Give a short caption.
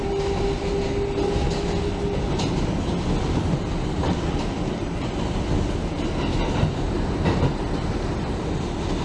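New York City subway 4 train pulling away and picking up speed, heard from inside the car.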